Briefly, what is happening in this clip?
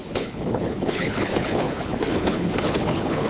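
Class 55 Deltic diesel locomotive, with twin Napier Deltic two-stroke engines, working hard at the head of a train, heard from a coach window. Its engine and the wheels make a loud, steady rumble.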